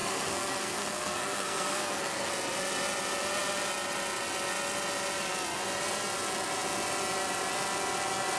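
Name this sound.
drone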